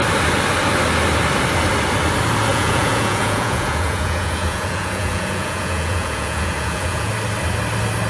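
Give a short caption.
Gas torch burning with a steady rushing hiss.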